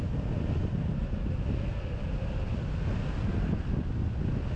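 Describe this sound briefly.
Rushing airflow buffeting the camera microphone on a hang glider in flight: a steady, loud wind rumble with no breaks.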